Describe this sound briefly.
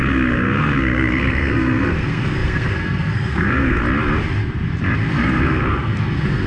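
Motocross dirt bike engine heard from on board, revving hard under racing load, its pitch climbing and falling again and again as the rider throttles up, shifts and backs off through the corners.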